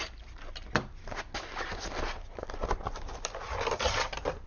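A small knife cutting through a thick kraft-paper tube, with scratchy slicing and little clicks, then the kraft paper rustling and crackling as it is unrolled near the end.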